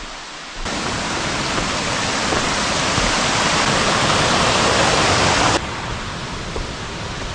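Small mountain creek cascading over mossy rocks, a steady rushing of falling water that starts abruptly about half a second in and cuts off abruptly about five and a half seconds in. Before and after it, a quieter forest background with a few faint ticks.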